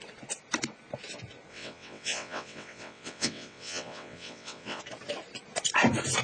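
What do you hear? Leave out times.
Close-miked eating sounds: two people chewing steamed buns and dumplings, with irregular mouth smacks and chopsticks clicking against plates.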